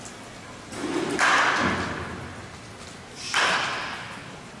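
Wooden baseball bat cracking against machine-pitched balls in an indoor batting cage: two hits about two seconds apart, each ringing on in the hall's echo for about a second.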